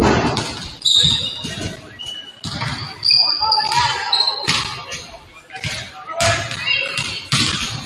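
Several basketballs bouncing irregularly on a hardwood gym floor, each bounce echoing through the large hall, with scattered voices in the background.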